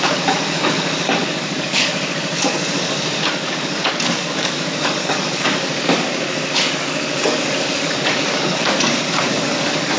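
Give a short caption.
Two-cavity automatic PET bottle blow-moulding machine running: a steady mechanical hum and hiss, broken by frequent irregular sharp clacks and knocks from its moving parts.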